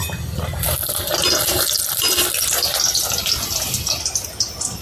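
Spinach luchi deep-frying in hot oil, the oil sizzling and crackling as the puri puffs up. The crackle swells about a second in and dies down toward the end.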